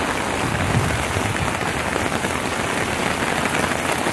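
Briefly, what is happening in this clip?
Heavy rain falling steadily on roofs and floodwater.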